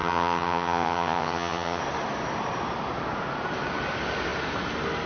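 An emergency vehicle's siren wailing. Its pitch falls over the first second and a half, climbs back up by about three seconds in and starts to fall again near the end, over steady street traffic noise and a low engine rumble.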